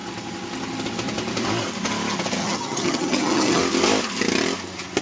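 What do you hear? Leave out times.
Trials motorcycle engine running in short blips and bursts of throttle as it climbs over rocks.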